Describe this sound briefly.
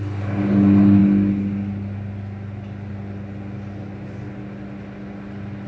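Daewoo DWD-FT1013 front-loading washing machine running in test mode, a steady mechanical hum.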